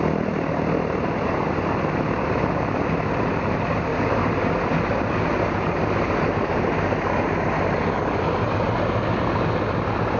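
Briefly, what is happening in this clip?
Ilyushin Il-14's Shvetsov ASh-82T fourteen-cylinder radial engine idling steadily while warming up, its four-blade propeller turning.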